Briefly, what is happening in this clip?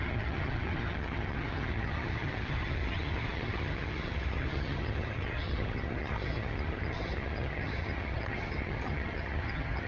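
Wind buffeting the microphone in low gusts over a steady rushing background.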